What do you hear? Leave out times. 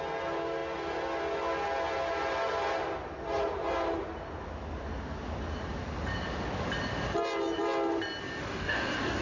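A Norfolk Southern intermodal freight train headed by five diesel-electric locomotives approaches and passes.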